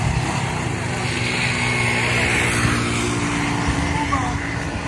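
A motor vehicle engine running steadily, with people talking in the background.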